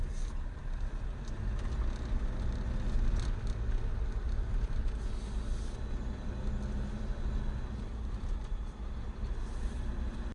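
Steady low rumble of engine and road noise inside a moving camper van's cab. It cuts off abruptly to silence near the end.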